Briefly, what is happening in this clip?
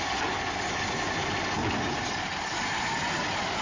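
Automated side-loader garbage trucks running up close, the diesel engine and hydraulics going steadily, with a few short hisses.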